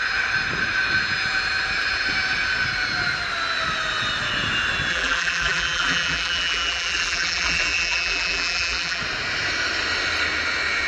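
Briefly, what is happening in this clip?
Jet airliner's twin turbofan engines.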